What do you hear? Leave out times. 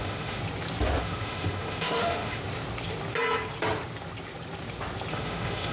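Eggplant slices sizzling in hot oil in a wide frying pan, a steady hiss.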